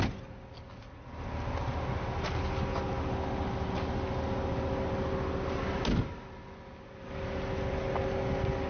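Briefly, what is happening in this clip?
2008 Hummer H2's V8 idling with a steady hum.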